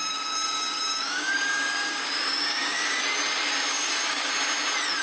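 KitchenAid KV25G 6-quart stand mixer's newly fitted 230 V motor running with no bowl or beater, being tested at its speeds. Its whine steps up in pitch about half a second in as the speed lever is moved, climbs steadily higher, then falls away near the end as it is slowed and switched off.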